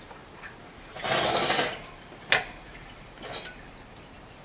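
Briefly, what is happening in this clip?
Espresso machine pump humming steadily while an espresso shot is pulled.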